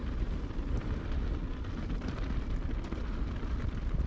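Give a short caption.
Wind buffeting a chest-mounted action camera's microphone as a mountain bike runs down a muddy, stony trail, with tyre noise and the bike rattling over rocks.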